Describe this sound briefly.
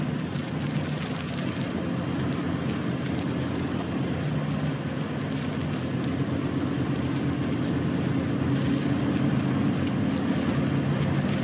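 Lorry's diesel engine running while under way, heard with steady road and tyre noise. The engine note changes pitch a few times as its speed changes.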